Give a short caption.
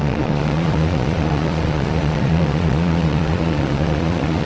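Steady low hum and air noise of an Alstom Metropolis C830C metro train standing at a platform with its doors open, its air-conditioning and onboard equipment running.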